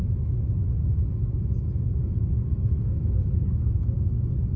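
Cabin noise of an Airbus A350-900 on short final, moments before touchdown: a steady low rumble of its Rolls-Royce Trent XWB engines and the airflow past the fuselage and wing.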